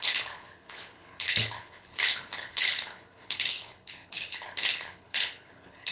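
Aerosol spray paint can giving short, quick bursts of spray, about two a second, with a brief pause about half a second in.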